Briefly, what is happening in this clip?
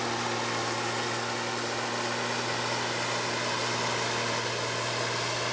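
John Deere 9520T track tractor's diesel engine running under steady load, pulling a sled down the track. It holds a constant drone, with a fainter high whine slowly rising in pitch.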